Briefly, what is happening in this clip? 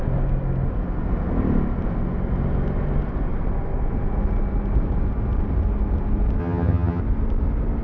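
Yamaha MT-25's two-cylinder engine running under way over a steady low rumble.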